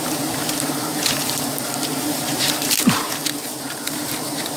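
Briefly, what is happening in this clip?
Swarm of wild honeybees buzzing around their open comb in a steady low hum: the colony is stirred up while it is being smoked for the honey harvest. A few sharp knocks or snaps cut through.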